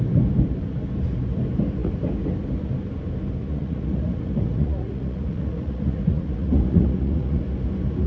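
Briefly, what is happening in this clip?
Local electric train running, heard from inside the carriage: a steady rumble of wheels on rail with scattered clicks from the track.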